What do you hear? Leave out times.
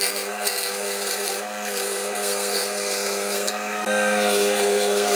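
Luxter electric scroll saw running with a steady hum, its blade cutting through a thin wooden blank.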